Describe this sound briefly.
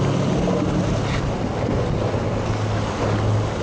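Boat engine running steadily over the rushing noise of waves in a rough inlet, with wind on the microphone.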